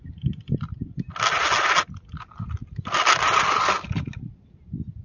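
Small electric RC car motor and gearbox whirring in two bursts of throttle, each under a second, as the tow rope pulls the overturned MN D90 truck back onto its wheels.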